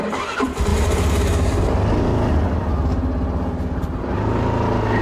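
Suzuki Burgman Street scooter's single-cylinder 125 cc engine running and pulling away at low speed, with a low steady rumble that picks up about a second in.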